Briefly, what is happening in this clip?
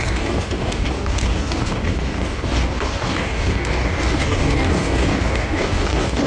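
Steady low wind rumble on the microphone, with scattered faint clicks and ticks.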